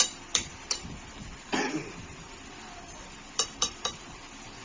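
A fork clinking against a plate: three sharp clicks in the first second, a short cough a little under two seconds in, then three more quick clinks near the end.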